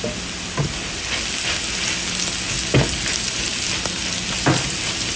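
Diced potatoes, onion and cabbage sizzling steadily in oil in a frying pan, stirred with a spatula. There are a few sharp knocks against the pan, the loudest about two and a half seconds in.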